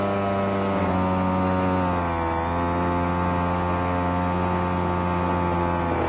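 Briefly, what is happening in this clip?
Flying-wing UAV's motor and propeller heard from on board.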